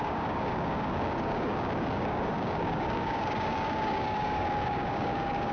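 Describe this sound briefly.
Steady, loud wind and road noise from riding a small vehicle.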